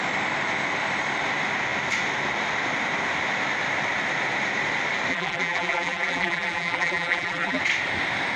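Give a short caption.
Fire engine (E-One Typhoon) running in its station bay: a steady, even hiss-like noise with no siren.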